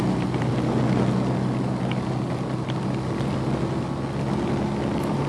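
BMW R nineT's air/oil-cooled boxer-twin engine running at a steady cruise, under a continuous hiss of wind and wet road.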